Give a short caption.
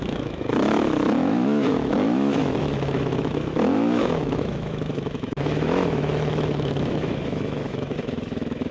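Dirt bike engine, heard from the rider's onboard camera, revving up and easing off again and again as the bike is ridden along a rough trail, its pitch rising and falling with the throttle, with short knocks now and then from the rough ground.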